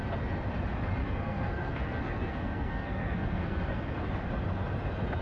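CN freight train's cars rolling past: a steady, unbroken rumble of steel wheels on the rails.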